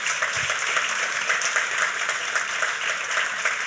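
Congregation applauding, many hands clapping steadily.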